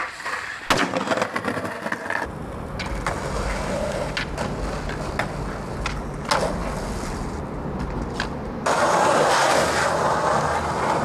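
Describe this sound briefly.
Skateboard rolling on concrete, with many sharp clacks of the board popping and landing. The rolling noise changes abruptly several times.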